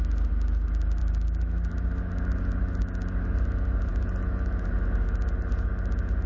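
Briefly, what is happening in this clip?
Cozy Mk4's pusher engine and propeller droning steadily, heard inside the cockpit.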